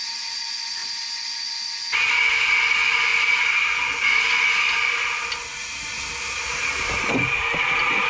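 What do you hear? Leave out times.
Electric Eel drum drain machine running, its electric motor spinning the drum and the cable that feeds into a cast-iron sewer cleanout: a steady motor whine with cable rattle.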